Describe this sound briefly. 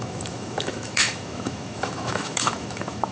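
Plastic-and-cardboard packaging of a Hot Wheels Premium die-cast car being handled and opened.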